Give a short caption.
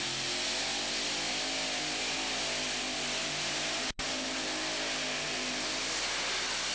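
Multi-engine modified pulling tractor running its engines hard under load: a loud, continuous engine roar whose pitch wavers up and down.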